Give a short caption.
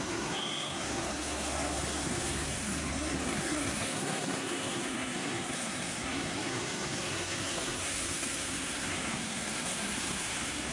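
Traffic on a wet road: vehicle engines running and tyres hissing on the wet surface as cars pass, a steady loud noise throughout.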